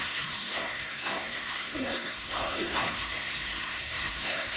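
Steady hiss of tap water running through a garden hose into a bunch of quick-fill water balloons as they fill.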